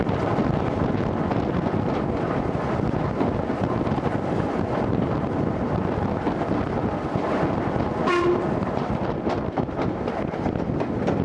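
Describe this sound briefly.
Steam locomotive running, heard from its footplate as a steady rush of wind and running noise.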